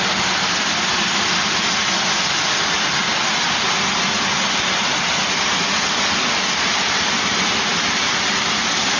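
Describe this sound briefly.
High-pressure water jet from an electric car-wash pressure washer hissing steadily out of the spray lance.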